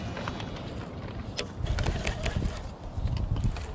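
Fabric rustling and rubbing against a chest-mounted camera's microphone while a baitcasting rod and reel are handled, with a sharp click about one and a half seconds in and a few lighter knocks.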